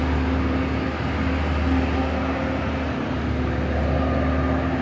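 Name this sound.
mechanical drone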